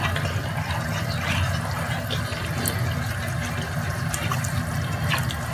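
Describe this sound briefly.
Lemon and cornstarch sauce heating in a non-stick pan while a silicone spatula stirs it: a soft, steady wet sloshing with scattered small ticks and pops, over a low steady hum. The sauce is on the heat, starting to thicken.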